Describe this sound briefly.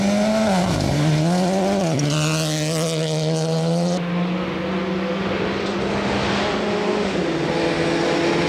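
Renault Clio Rally3 Evo rally car's engine at high revs on a gravel stage, heard as the car approaches.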